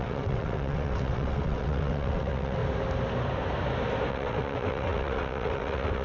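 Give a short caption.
Cat 304D mini excavator's diesel engine running steadily as the boom and bucket work, with a steady whine over the engine note.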